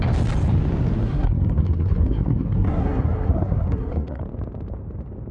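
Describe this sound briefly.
Saturn V's five first-stage F-1 rocket engines firing at liftoff.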